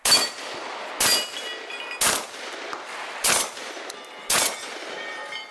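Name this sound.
shotgun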